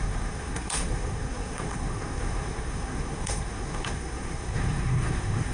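A few light plastic clicks and taps from handling a Desire Driver toy belt and a 3D-printed Rider Core ID as the core is taken off the driver. The loudest click comes about half a second in, and there is a small run of clicks near the end.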